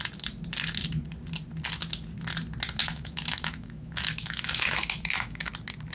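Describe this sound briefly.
Hands crinkling and squeezing the plastic wrappers of packaged chocolate bars: a dense, irregular run of crackles with no let-up.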